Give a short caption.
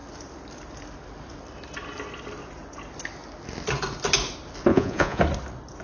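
Kitchen tap running into a sink with water splashing and dripping as hands work under it, with a few sharp knocks of things against the sink.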